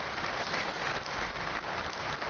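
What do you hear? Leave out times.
Crowd applauding: dense, steady clapping from a large audience.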